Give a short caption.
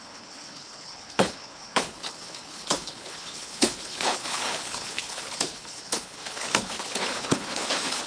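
Bamboo being chopped and split.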